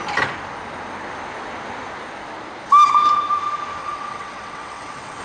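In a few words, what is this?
steam whistle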